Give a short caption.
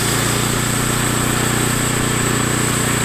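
Woodland Mills HM122 bandsaw mill running under load, its gas engine humming steadily while the band blade cuts through a cedar log.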